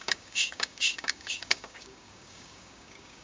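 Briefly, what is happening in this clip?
Mityvac MV8500 hand vacuum pump being squeezed a dozen or so times in quick succession, each stroke a short, sharp hiss of air, drawing vacuum in the brake-bleeding catch bottle before the bleed screw is opened. Before the pumping, a rough scuffing noise of the pump and hose being handled.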